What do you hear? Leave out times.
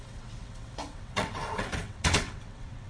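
Green bitter melon and beef sizzling in a wok while being stir-fried with a spatula.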